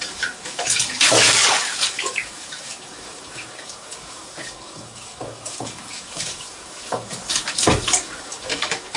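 Water splashing and sloshing in a small cave pool as a fishing bottle and a hooked softshell turtle are hauled out by the line. There is one loud splash about a second in, then smaller splashes and knocks.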